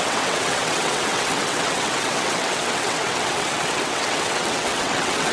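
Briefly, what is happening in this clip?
Steady rushing of river water, an even unbroken rush with no distinct splashes.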